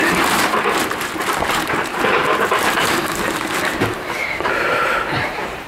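Clear plastic packaging bag crinkling and rustling as it is handled, in quiet irregular crackles.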